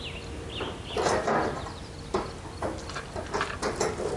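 Light metal clicks and taps of small hardware being handled while a stainless handle is fitted to a pellet grill's steel lid: a few scattered knocks, the loudest about one and a half seconds in.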